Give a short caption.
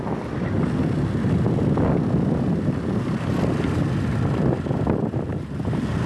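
Wind buffeting the microphone of a phone carried on a moving motor scooter, a steady rumble with the scooter's road and engine noise mixed in.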